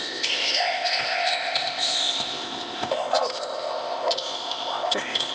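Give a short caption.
Live basketball game sound: a ball bouncing on a hardwood court, with many voices calling out across the hall.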